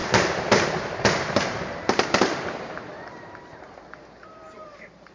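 Fireworks shells bursting overhead: about seven sharp bangs in quick succession, each trailing an echoing rumble, then dying away.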